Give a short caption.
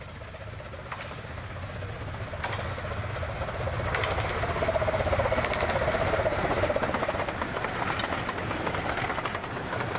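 A 15-inch-gauge miniature steam locomotive approaching.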